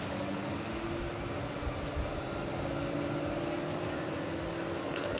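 Jaguar F-Type coupe's V8 running at low revs as it pulls away, a steady exhaust drone whose pitch sags slightly as it recedes. A sharp click sounds near the end.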